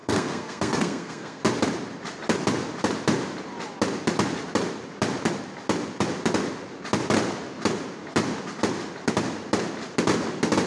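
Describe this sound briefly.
Aerial fireworks display.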